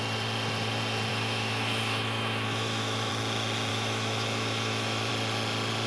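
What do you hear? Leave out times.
John Deere 450H LGP crawler dozer's diesel engine running steadily while it pushes a load of brush and roots.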